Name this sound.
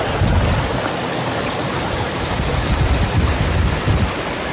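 stream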